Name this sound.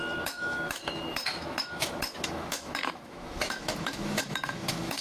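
hammer on anvil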